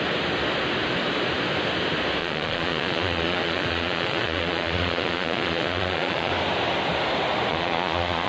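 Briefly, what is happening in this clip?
Steady rush of flowing stream water over rocks, unchanging throughout.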